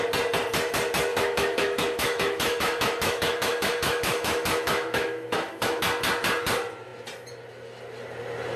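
Home-built power hammer with a 55-pound ram over a 600-pound anvil, pounding a hot steel billet flat with rapid, even blows at about five a second. There is a brief break a little under five and a half seconds in, and the blows stop about six and a half seconds in, leaving a steady hum.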